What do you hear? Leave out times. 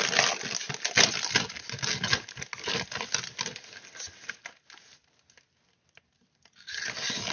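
Foil snack bag of Doritos Dinamita Sticks crinkling and tearing as it is opened and handled. Scattered sharp crackles come first.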